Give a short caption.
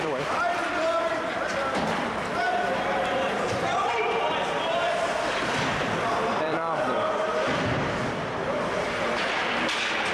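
Indistinct voices of players and spectators in an ice rink during a hockey game, with scattered thuds and slams of pucks, sticks and bodies against the boards and glass.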